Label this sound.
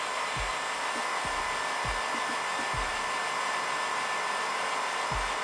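heat gun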